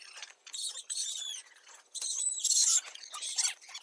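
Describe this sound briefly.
Small birds chirping in repeated short, high bursts.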